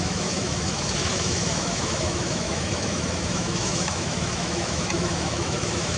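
Steady low hum under an even hiss, with two short sharp clicks about a second apart in the second half.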